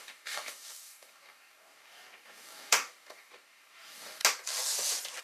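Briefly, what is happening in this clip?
Cardstock being scored on a ridged scoring board: a few short scraping strokes as a scoring tool is drawn along the board's grooves, with sharp taps and clicks as the card is set down, lined up and the tool knocks the board.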